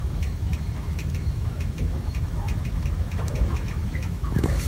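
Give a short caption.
Wood fire in a fireplace crackling: irregular sharp ticks and pops over a steady low rumble.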